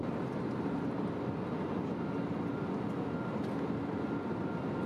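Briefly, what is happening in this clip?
Airbus A320neo cabin noise in flight.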